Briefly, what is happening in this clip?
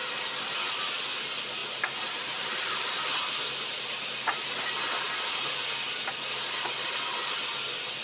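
Vertical sawmill band saw cutting rubberwood: a steady hissing rasp of the blade through the log, swelling at times, with two sharp clicks late on.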